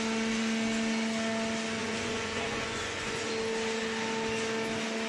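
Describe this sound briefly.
Automatic horizontal hydraulic paper baler running.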